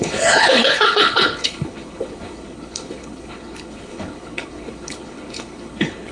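A person's short vocal outburst in rapid pulses, about five a second, lasting under two seconds, followed by faint mouth clicks and chewing.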